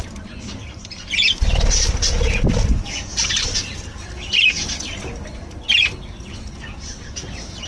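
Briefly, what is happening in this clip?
Budgerigars chirping in short, scattered high calls.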